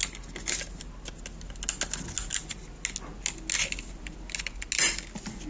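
Light plastic clicks and taps from handling the opened Logitech G300s mouse's top shell, with one louder sharp knock about four and a half seconds in.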